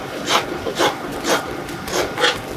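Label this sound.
scissors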